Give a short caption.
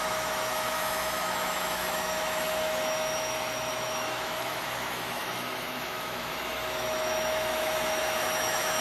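Kenmore Intuition bagless upright vacuum cleaner (Panasonic-built cyclonic model) running on carpet: a steady motor and airflow noise with a high whine. Its level swells and eases slowly as it is pushed about.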